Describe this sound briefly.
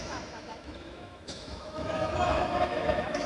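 Sounds of play on an indoor basketball court: the ball bouncing on the wooden floor, with players' voices calling out in the echoing hall.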